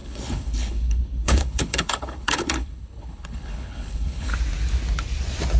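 Plastic trim surround beside a BMW F30's automatic gear selector being pried off with a nylon trim tool: a quick cluster of sharp clicks and snaps about one and a half seconds in as its clips let go, followed by soft handling rustle.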